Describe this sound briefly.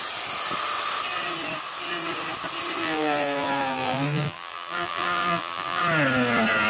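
Angle grinder cutting and shaping a piece of coconut shell, the motor's pitch dipping and rising as the disc bites into the shell and eases off.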